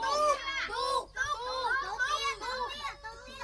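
A group of young kindergarten children talking over one another, several high-pitched voices at once.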